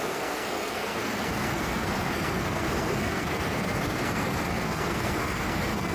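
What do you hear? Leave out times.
Steady rain falling, an even hiss of drops with no letup.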